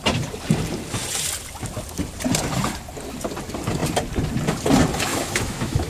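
Scattered knocks and clicks aboard a small fishing boat, with a brief hiss about a second in.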